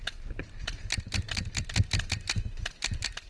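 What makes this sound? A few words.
paintball marker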